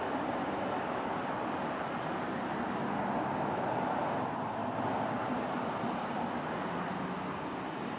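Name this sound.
road traffic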